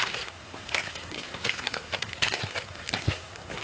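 Footsteps on an asphalt path, a person walking at a steady, unhurried pace, each step a short sharp scuff.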